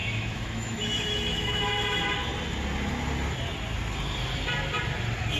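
Busy street traffic: engines running steadily underneath while vehicle horns honk several times, one held for over a second about half a second in.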